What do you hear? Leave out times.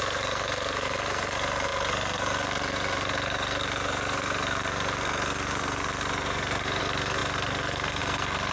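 Weima BSR 1100 BE 12 hp single-cylinder diesel walk-behind tiller running steadily under load while its rotary tines dig through dry soil.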